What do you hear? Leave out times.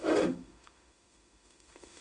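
Glossy white slime mixed with glitter and sequins being squished, folded and kneaded by hand.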